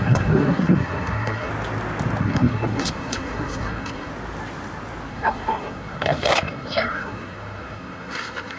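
Plastic sand toys knocking and rattling as a small dog picks them up and drops them into a plastic bucket, with clicks near the end. Between about five and six and a half seconds in come a few short high-pitched calls, the last sliding down in pitch.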